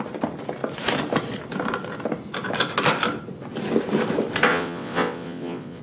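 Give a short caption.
Clattering and knocking of classroom chairs and desks being shifted, with a few longer scrapes, as people pack up and leave.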